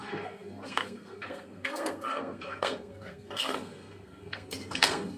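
Hands handling projector circuit boards and parts on a workbench: a series of clicks, knocks and rustles, the loudest about four and a half seconds in.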